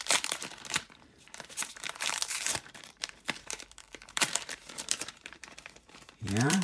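A foil-lined plastic bag being torn open and crinkled by hand: a run of irregular, sharp crackling rips.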